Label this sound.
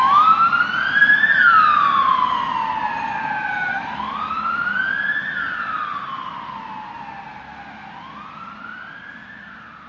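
ambulance siren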